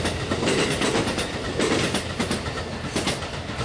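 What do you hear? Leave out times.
Series 87 Twilight Express Mizukaze diesel-electric train passing close by: a steady low drone from its diesel engines, with wheels clicking over the rail joints.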